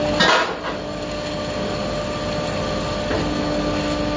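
Hydraulic tyre-removal machine's motor-driven pump humming steadily, with a loud sharp crack about half a second in as the ram forces the alloy wheel out of the tyre, breaking the wheel's lip, and a smaller knock near the end.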